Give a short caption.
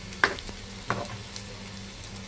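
Minced-meat patties shallow-frying in hot oil in a pan: a steady sizzle.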